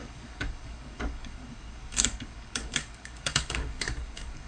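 Transfer tape being peeled off an adhesive vinyl decal on a 2-gallon bucket: faint, irregular crackles and ticks.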